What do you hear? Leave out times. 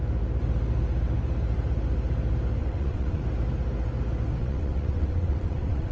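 Light aircraft's piston engine and propeller running steadily in cruise, heard from inside the cockpit, with a constant low drone and a faint steady whine.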